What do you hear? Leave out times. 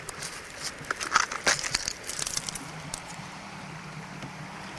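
Crackling and scratching of fingers rubbing at crumbling, weathered concrete.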